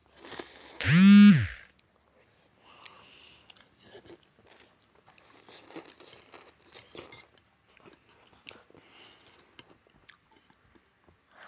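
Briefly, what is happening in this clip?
Children slurping and chewing instant noodles in soup, with scattered small clicks throughout.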